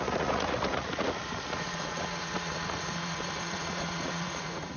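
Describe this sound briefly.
Motorboat engine running steadily at speed, a constant low drone over the rush of wind and water past the hull.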